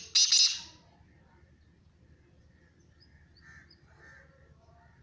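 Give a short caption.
Black francolin giving its loud, harsh call close by.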